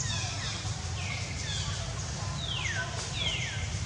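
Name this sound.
animal calls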